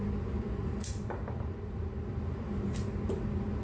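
Steel bonsai scissors snipping through thick adenium roots: one sharp snip about a second in and two more close together near the end, over a steady low hum.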